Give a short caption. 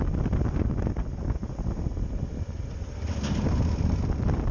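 Wind rushing over the microphone on a moving Yamaha XT1200 Super Tenere motorcycle, with the bike's engine running underneath. The noise is steady and heavy in the low end.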